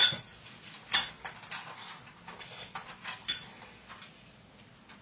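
A handful of sharp clinks and knocks of small tableware being handled on a plate, the loudest and most ringing about three seconds in. A louder knocking clatter comes at the very start.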